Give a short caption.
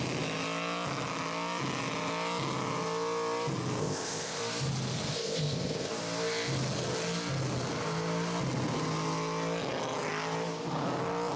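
LS1 5.7-litre V8 in a VP Commodore doing a burnout: the engine is revved hard, its pitch rising and falling over and over as the throttle is worked. Tyre screech runs underneath.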